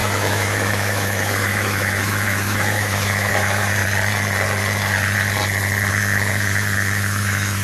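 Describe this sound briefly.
Kobe pneumatic needle scaler running steadily against the rusty underbody steel of a Jeep, its needles hammering off rust and scale.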